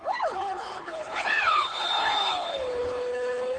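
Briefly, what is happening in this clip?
Football spectators shouting and yelling, with long drawn-out calls.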